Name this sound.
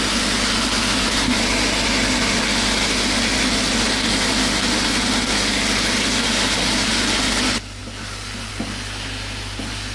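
frying meat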